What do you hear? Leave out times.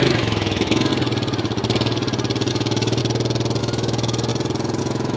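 Yamaha Grizzly 700 ATV's single-cylinder engine running while riding, a steady engine note.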